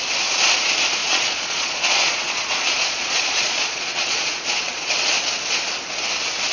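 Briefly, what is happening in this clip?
Thin plastic bags rustling and crinkling as they are handled at a counter, with a few sharp crackles.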